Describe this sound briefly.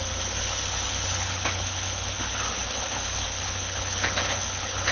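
Hydraulic excavators' diesel engines running with a steady low rumble, with a few short clanks now and then as they dig. A steady high-pitched insect buzz runs over it.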